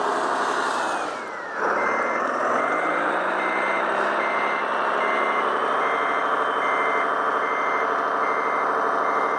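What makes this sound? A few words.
RC truck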